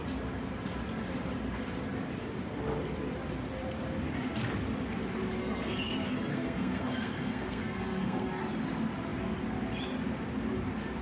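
Small birds chirping in quick, high, squeaky notes, clustered in the second half, over a steady background hum. A single sharp click a little before the middle.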